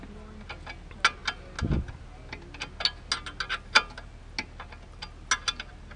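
Irregular sharp clicks and clinks of hand tools on metal while a four-wheeler's chain adjuster is worked on, with a dull thump about two seconds in.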